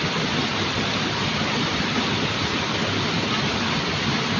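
Steady, even rush of flowing river water, with no separate splashes or knocks.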